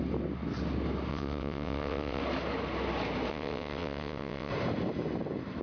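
KiwiRail DL class diesel-electric locomotive, its 20-cylinder MTU diesel running under power, passing close by with engine drone and wheel noise. The deep low hum drops away about four seconds in as the locomotive goes past.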